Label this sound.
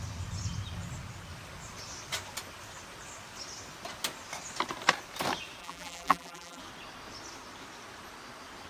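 footsteps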